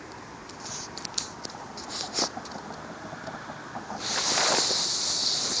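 Pencil scratching on notebook paper: a few short strokes, then a longer stretch of steady scratching from about four seconds in.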